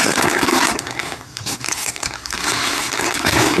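Close crinkling and rustling handling noise, scattered with small sharp clicks, louder in the first second and then softer.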